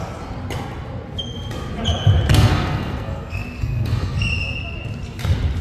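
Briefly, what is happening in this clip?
Badminton doubles play on a wooden indoor court: sharp racket strikes on the shuttlecock and thudding footsteps, with short high squeaks among them, in a large hall.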